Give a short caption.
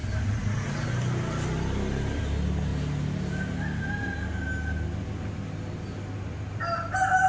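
A rooster crowing.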